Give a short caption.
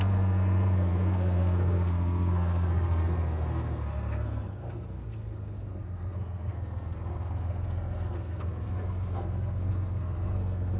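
Detroit Diesel 6-71 two-stroke inline-six diesel of a 1959 Walter truck running on the road, heard muffled from inside the cab through a phone in a shirt pocket.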